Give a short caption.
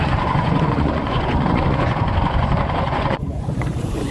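A 200-horsepower outboard motor running steadily at trolling speed, with wind on the microphone and water washing past the hull.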